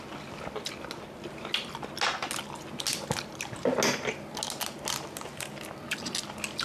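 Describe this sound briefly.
Close-miked eating of steamed seafood: irregular sharp cracks and crunches of biting and chewing.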